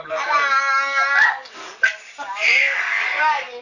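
Women laughing and shrieking: a long, high-pitched held shriek starting about half a second in, then a breathy burst of laughter.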